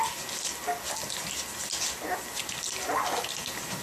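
Three-week-old puppies making a few faint squeaks and little whimpers, with small clicks and shuffling between them.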